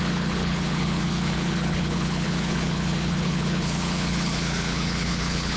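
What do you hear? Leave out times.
Wood-Mizer LT15 portable bandsaw mill running on its gasoline engine while the band blade saws a pine cant into boards. The steady engine note steps up and down several times as the load on the blade changes.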